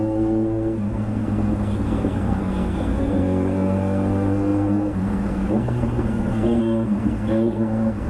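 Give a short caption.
Kawasaki Z900 inline-four through an SC-Project aftermarket exhaust, riding in city traffic. The engine note rises and falls with the throttle.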